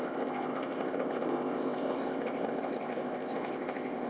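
Brushed electric motor (Holmes Hobbies Trailmaster 550) and gear drivetrain of a 1/8-scale Double E Land Rover Defender RC crawler whining steadily under way, at a fairly even pitch.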